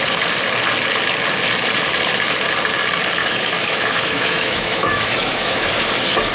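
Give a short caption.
Sliced tomatoes sizzling and frying in an aluminium pot, a steady hiss.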